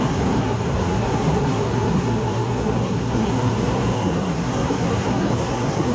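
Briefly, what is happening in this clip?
Light propeller airplane's engine and propeller droning steadily, heard from inside the cabin on final approach.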